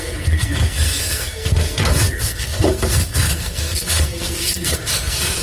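Old foam engine-bay seal on a VW T2 bus being pulled and torn away from the steel body by hand: irregular rubbing and scraping with several short sharp knocks.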